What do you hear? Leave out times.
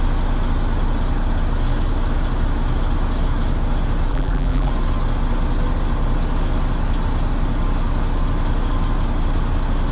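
Diesel engines of container straddle carriers running in a steady low drone.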